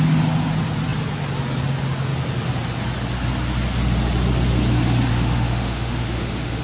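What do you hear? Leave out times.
A motor engine running steadily over a constant hiss.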